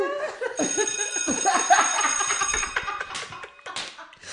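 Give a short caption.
Two men laughing hard in bursts.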